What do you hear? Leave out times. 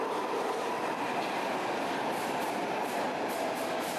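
Stockholm metro train pulling into an underground station and running along the platform, a steady rush of wheels and motors echoing off the station walls.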